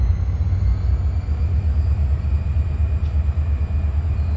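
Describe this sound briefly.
Approaching freight train led by EMD GP40-2LW and GP40 diesel locomotives, their engines giving a steady low rumble.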